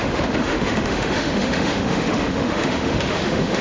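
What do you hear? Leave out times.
Freight cars rolling past at close range: a loud, steady rumble and clatter of steel wheels on the rails.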